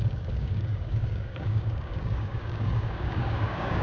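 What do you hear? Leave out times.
Wind and road noise from a moving bicycle ride, a steady low rumble.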